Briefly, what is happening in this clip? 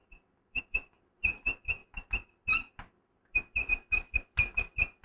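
Chalk writing on a blackboard.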